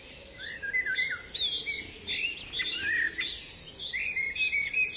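Songbirds chirping and singing, many short rising and falling calls overlapping over a faint steady hiss, growing louder about a second in.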